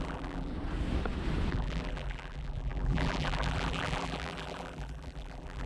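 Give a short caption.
Wind rushing over an action camera's microphone as a skier descends, mixed with the hiss and scrape of skis sliding over snow.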